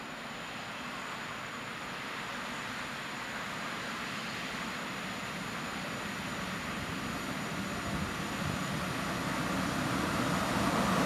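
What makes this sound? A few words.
passenger train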